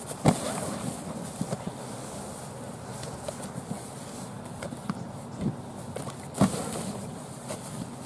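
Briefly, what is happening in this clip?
Distant, indistinct voices of players training on a field, with scattered sharp thuds and smacks from the drills.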